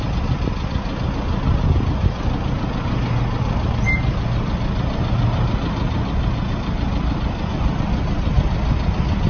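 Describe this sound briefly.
Toyota Sport Rider's 1KD-FTV 3.0-litre four-cylinder common-rail turbo-diesel idling steadily, a low even hum.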